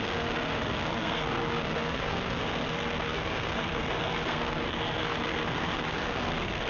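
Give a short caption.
Loud, steady rush of wind and road noise over a motorcycle-mounted camera, with an engine drone holding one steady pitch at cruising speed.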